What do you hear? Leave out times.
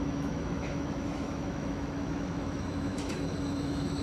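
G:link light rail trams at a platform: a steady hum and low rumble from the trams' running equipment.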